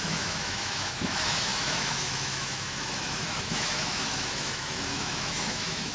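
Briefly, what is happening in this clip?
Hot-water extraction carpet-cleaning wand spraying and vacuuming on carpet: a steady hiss of spray and suction.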